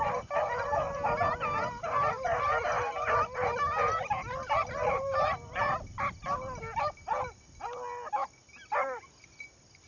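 A pack of beagles baying and yelping together, many voices overlapping in a dense chorus that thins out and stops about two-thirds of the way through.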